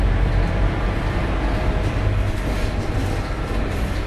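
Scania K230UB city bus in motion, heard from inside the cabin: its rear-mounted diesel engine runs with a steady low drone, mixed with road and cabin rattle noise.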